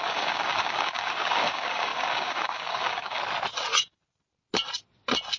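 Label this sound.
knife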